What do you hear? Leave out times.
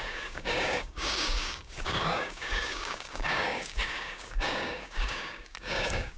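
An orienteer breathing hard and running, close to a head-mounted microphone.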